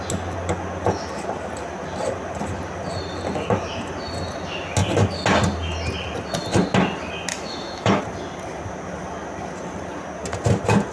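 Screwdriver working the head of a Telemecanique XCK-J limit switch loose: a few scattered sharp clicks and knocks of tool on the switch housing, the loudest cluster about halfway through.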